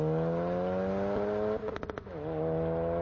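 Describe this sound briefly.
Tuned Audi S1 Sportback's 2.0 TFSI turbo four-cylinder launching hard.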